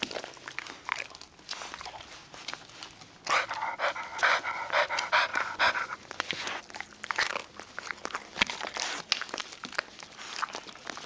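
Elderly Lab–beagle dog panting right beside a collar-mounted camera, quick repeated breaths that grow stronger for a couple of seconds near the middle, with scattered short clicks and rubbing as she moves about.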